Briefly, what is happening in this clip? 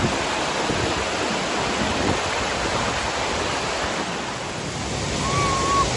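Tiu Kelep waterfall's falling water.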